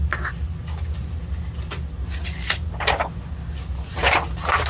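Paper rustling as a printed quick-start guide is handled and leafed through: one short rustle near the start, then several quick rustles in the second half, over a steady low hum.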